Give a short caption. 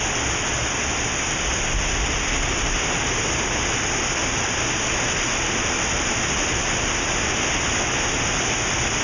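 Heavy tropical-storm rain falling steadily, a dense, even hiss.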